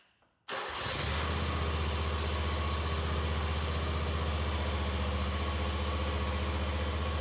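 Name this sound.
mower engine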